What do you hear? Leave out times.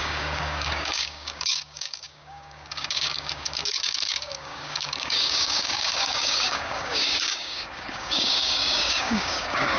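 Tug-of-war with a Dobermann puppy on a rag tug toy: scuffling and rustling of the rag, with several sharp clacks.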